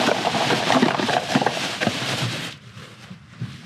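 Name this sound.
plastic bag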